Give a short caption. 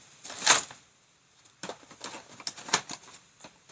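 Handling noise from taking apart a plastic electrical contactor and moving parts and tools on a workbench.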